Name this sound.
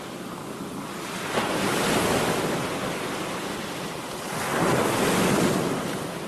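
rushing noise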